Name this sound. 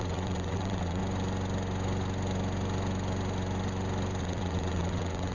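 lawn mower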